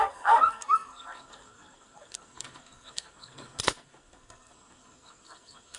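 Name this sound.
dog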